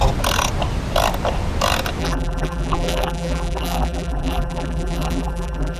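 Hand socket ratchet clicking in short, irregular bursts while the fan fluid coupling bolts are backed out.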